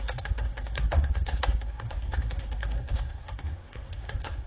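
Fast, irregular typing on a laptop's membrane keyboard, picked up by a desk-mounted USB condenser microphone: a run of soft key clicks with a low rumble beneath them.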